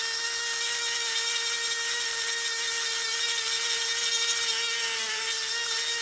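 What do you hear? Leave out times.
Old Dremel 370 rotary tool running with a small burr grinding pine, a steady high whine that sags slightly in pitch now and then as the burr bites into the wood. The owner believes a bearing in the tool is going out.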